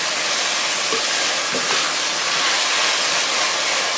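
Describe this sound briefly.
Soaked glutinous rice and ground beef sizzling in a pot as they are stirred with a wooden spatula: a steady frying hiss, with a few short scrapes and taps of the spatula against the pot. This is the rice being toasted dry in the pot before the water goes in.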